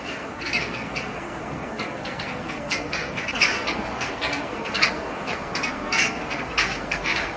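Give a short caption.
Many small birds chirping in quick, irregular calls.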